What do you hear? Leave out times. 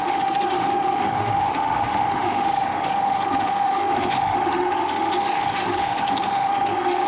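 Twin-shaft shredder running, its electric drive giving a steady high whine as the toothed cutter shafts turn on network cable.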